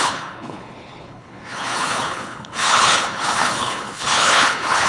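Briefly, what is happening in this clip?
A man breathing hard through the mouth under strain, about six forceful breaths in and out, paced with slow reps of a band-resisted incline press.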